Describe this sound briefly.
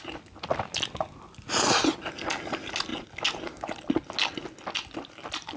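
Close-miked eating of Carbo Buldak instant noodles: steady wet chewing and slurping with many small mouth clicks.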